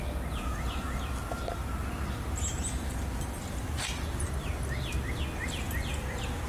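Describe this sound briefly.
Background ambience: a low steady rumble under two runs of a bird's short, quick falling chirps.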